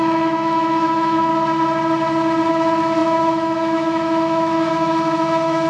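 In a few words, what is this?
train horn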